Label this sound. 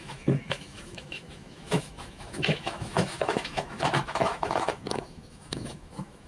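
paper rustling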